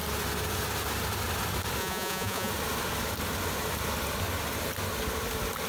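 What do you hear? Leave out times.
Tractor engine running steadily as it pulls a rotary tiller through flooded paddy mud: a constant low drone with a faint steady whine over it.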